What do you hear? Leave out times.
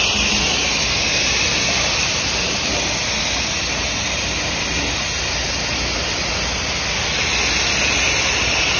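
Steady hiss of water spraying from a soft-wash wand nozzle on an extension pole onto vinyl siding.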